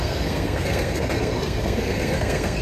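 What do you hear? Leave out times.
Freight train cars rolling past close by, wheels clicking in a steady rhythm over the rail joints.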